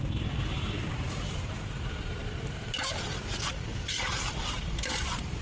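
A metal fork stirring thick chicken and tomato-paste masala in a large metal pot, over a low steady frying sizzle. About halfway through come about five short scrapes of the fork against the pot.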